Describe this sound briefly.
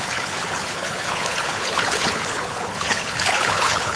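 Sea waves breaking and washing up a beach.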